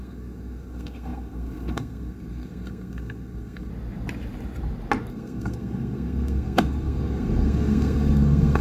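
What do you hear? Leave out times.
Light clicks and taps of an electric-bike charger's circuit board and parts being handled.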